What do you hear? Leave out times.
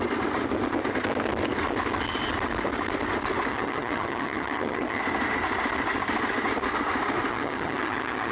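Single-cylinder diesel engine of a công nông farm cart running steadily under way, a loud, even chugging heard from the seat right behind the open engine.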